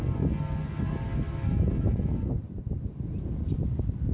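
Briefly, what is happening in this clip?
Horn of an Amtrak GE P42DC diesel locomotive sounding a series of long blasts as the train approaches, with a brief faint one between them.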